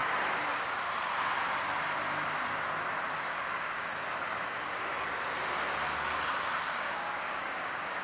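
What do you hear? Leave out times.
Steady city street traffic noise.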